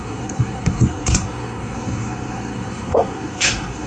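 A few computer keyboard keystrokes, short sharp clicks: a quick cluster about a second in and two more after three seconds, as a question number is typed in by hand.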